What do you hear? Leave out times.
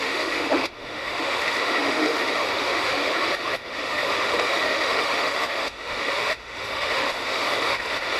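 Rain falling steadily, an even hiss, with several sudden brief drops in level.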